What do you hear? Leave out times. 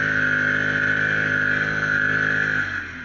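Quad bike's engine running hard at high, steady revs under full load up a steep sand dune.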